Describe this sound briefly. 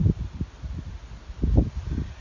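Wind buffeting a phone's microphone outdoors.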